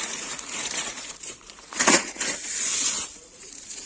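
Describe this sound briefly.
Plastic packaging rustling and crinkling as packets of supplies are handled and stacked.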